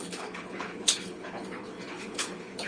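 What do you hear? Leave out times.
Light, irregular metal clicks and taps of hand tools working on the mechanism of a 1914 Singer 127 vibrating shuttle sewing machine, over a steady low hum.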